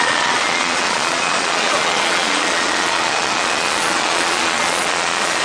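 Steady city street noise in a busy pedestrian plaza, with indistinct voices of passers-by mixed into a continuous wash of traffic sound.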